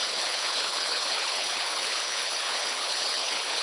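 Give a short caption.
Waterfall in the Todoroki Gorge, a tall, narrow cascade pouring down a rock face onto boulders, making a steady, even rush of falling water, mostly high with little low rumble.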